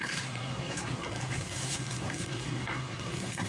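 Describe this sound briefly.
Metal kitchen tongs clicking and knocking against a nonstick frying pan: a handful of sharp clinks and taps.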